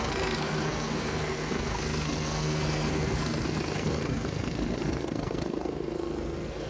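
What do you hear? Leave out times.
Helicopter coming in to land, hovering low and descending: loud, steady rotor and turbine noise with a low hum underneath.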